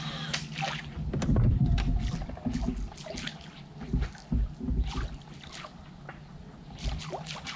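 Water sloshing and splashing with scattered small knocks and clicks, a busier patch of low thumps about two seconds in, while a hooked snapper is being worked near the surface.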